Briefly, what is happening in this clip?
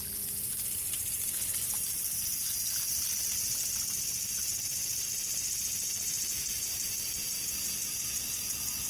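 A toddler's sandalled footsteps splash lightly through a shallow puddle, as scattered small splashes and taps.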